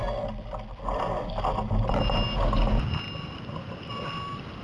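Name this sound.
sailboat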